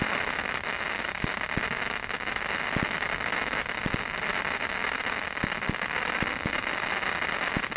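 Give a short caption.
Ground-fired firework fountains giving a steady loud hiss, thickly sprinkled with crackles.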